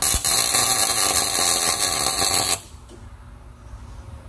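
Arc welder laying a tack weld on a steel roll-cage tube: a dense crackling, sputtering arc for about two and a half seconds, starting a moment in and cutting off sharply.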